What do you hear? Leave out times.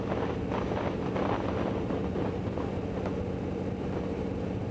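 Boeing Stearman biplane's radial engine and propeller running steadily at cruise power, with wind rushing over the open cockpit.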